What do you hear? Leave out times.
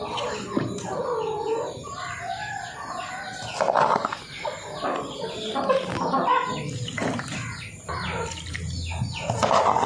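Domestic chickens clucking repeatedly.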